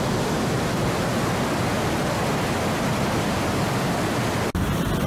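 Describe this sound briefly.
Swollen river in flood, fast brown white water rushing and churning in a loud, steady wash of noise. The sound shifts abruptly a few times as shots change.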